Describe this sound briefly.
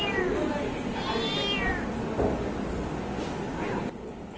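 Kitten meowing repeatedly.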